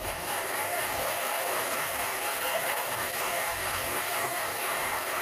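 A steady rushing hiss that switches on abruptly just after the start and cuts off abruptly near the end, lasting about five and a half seconds.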